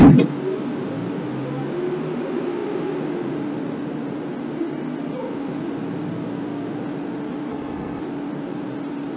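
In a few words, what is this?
hum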